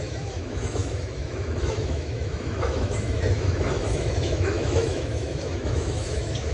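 Freight train of tank cars rolling past: a steady rumble of steel wheels on rail, with a few faint clicks as the trucks pass over rail joints.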